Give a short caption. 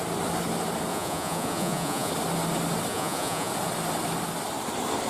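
Steady outdoor background rumble with a faint low hum that comes and goes.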